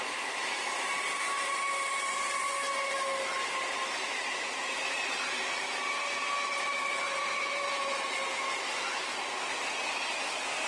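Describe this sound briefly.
Container freight train running over a steel truss bridge, its wagons clicking over the rail joints at a steady rhythm.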